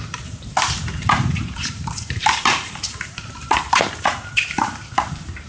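A small rubber handball is slapped by gloved hands, strikes the wall and bounces on the court during a rally. It makes a quick, irregular series of about a dozen sharp smacks and pops.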